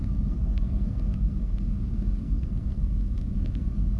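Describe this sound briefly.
Cessna 310Q's twin six-cylinder piston engines idling as the plane rolls out and taxis slowly after landing, a steady low rumble heard inside the cockpit.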